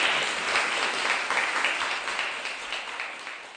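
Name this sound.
audience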